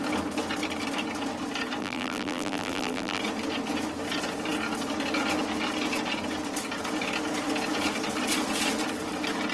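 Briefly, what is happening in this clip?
Portable cement mixer running, its drum turning with water and a little gravel churning and rattling inside, which keeps the paddles and the inside of the drum from caking with concrete between loads.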